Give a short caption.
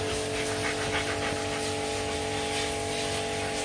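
A machine running with a steady, even-pitched hum.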